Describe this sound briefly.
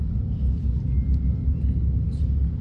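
A low, steady rumble with a few faint clicks and rustles scattered through it.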